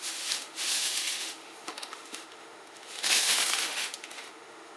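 Clear plastic shrink wrap crinkling as it is pulled off a boxed laptop, in several bursts, loudest about three seconds in.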